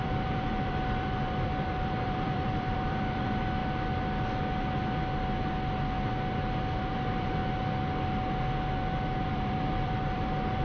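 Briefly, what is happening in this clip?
Inside the cabin of a Boeing 777-300ER climbing after takeoff, its GE90-115B turbofan engines give a steady, even rush of noise with a clear whine held on one pitch, unchanging throughout.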